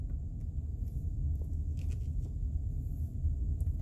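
Low, steady rumble of a car driving slowly: engine and road noise.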